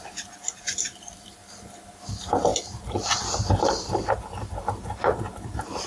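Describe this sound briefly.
A screwdriver working the terminal screws of plastic-bodied magnetic contactors while wires are handled: irregular scratchy clicks and rattles.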